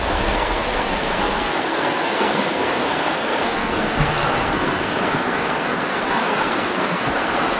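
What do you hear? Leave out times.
Steady rush of river water flowing.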